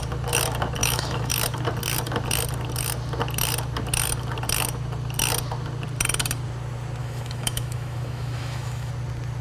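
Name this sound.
ratchet wrench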